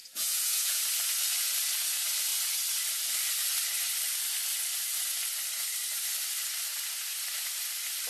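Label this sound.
frying food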